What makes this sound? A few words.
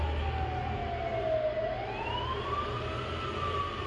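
siren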